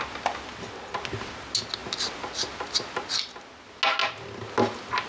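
Scattered small clicks and ticks of a clip-on phone lens kit being handled in the fingers: the small lens and its plastic clip clicking and scraping as a lens is taken off the clip, with a few sharper clicks about one and a half, three and a half and four and a half seconds in.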